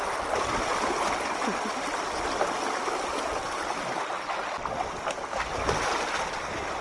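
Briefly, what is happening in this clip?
Deep floodwater rushing and splashing: a steady watery noise with a few light clicks.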